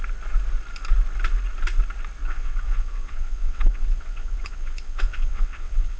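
Wind buffeting the microphone of an action camera on a bicycle rolling down a dirt and gravel road, with a steady low rumble. Scattered clicks and rattles come from the tyres and bike jolting over loose stones; one sharper knock falls about three and a half seconds in.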